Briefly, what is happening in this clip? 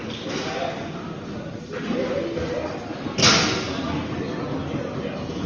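Foosball play: the ball and the rod-mounted players knock and click on the table.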